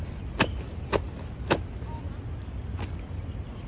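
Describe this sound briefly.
A wet sarong being hand-washed in a river.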